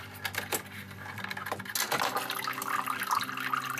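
Mattel Polly Pocket Adventure Pool playset: the doll clatters down the plastic spiral track with a few clicks, triggering the toy's water-release mechanism. About two seconds in, a small stream of water starts pouring from the rock waterfall into the plastic pool, splashing.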